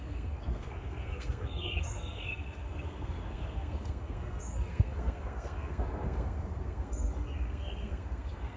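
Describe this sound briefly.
Lakeside outdoor ambience: a steady low rumble of background noise with songbirds calling.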